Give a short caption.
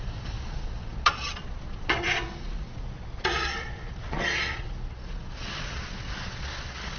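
Steel griddle spatulas scraping and chopping across the flat-top of a Blackstone griddle, turning a pile of chorizo, egg and hash browns that sizzles on the hot plate. The scrapes come in irregular strokes.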